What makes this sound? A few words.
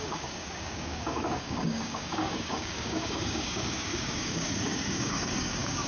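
steam locomotive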